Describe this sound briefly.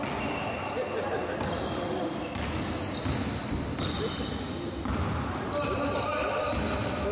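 A basketball bouncing on a wooden gym floor during a game, mixed with voices and shouts from players and spectators, echoing in the large hall.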